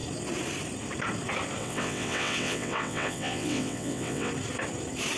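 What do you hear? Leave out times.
Cardboard firecracker boxes being unpacked from a plastic carry bag and set down one by one on a stone floor: several sharp taps with plastic rustling between them.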